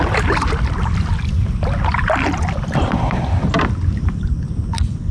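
Kayak paddle strokes splashing in the water, two strokes a little over two seconds apart, with a few sharp knocks, the loudest about four and a half seconds in.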